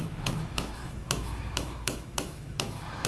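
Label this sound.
stylus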